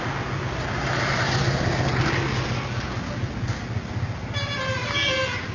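Roadside traffic noise with a steady low engine hum, and a vehicle horn honking for about a second near the end.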